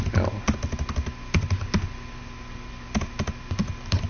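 Computer keyboard being typed on: irregular clicking keystrokes, thinning out briefly a little after halfway before picking up again.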